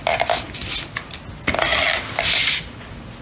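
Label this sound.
paper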